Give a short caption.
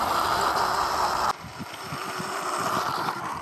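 Plastic wheels of a toy dump truck rolling and grinding along a rough concrete wall top as it is pushed by hand, a steady rattling rumble.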